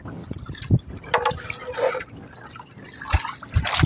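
Seawater lapping and splashing against the hull of a small fishing boat in irregular splashes, louder near the end.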